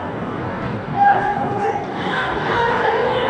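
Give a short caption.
Players and sideline spectators calling out and yelling during a flag football play in a large, echoing indoor turf hall.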